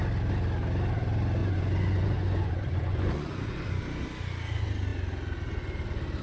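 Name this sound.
motorcycle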